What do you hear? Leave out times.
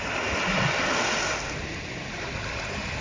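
Small waves breaking and washing up a sandy beach.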